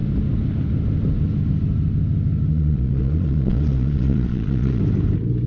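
A vehicle engine running with a steady low drone; near the end the sound changes abruptly to a lower, steadier hum.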